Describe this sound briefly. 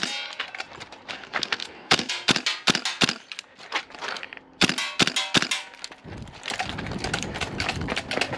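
VFC BCM MCMR gas-blowback airsoft rifle firing single shots and short quick strings, each shot a sharp clack of the bolt cycling.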